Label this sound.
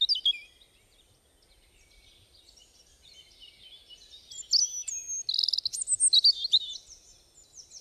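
bird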